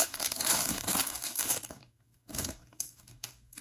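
A foil trading-card pack wrapper being torn open and crinkled by hand, crackling for about two seconds, then a few brief, quieter rustles.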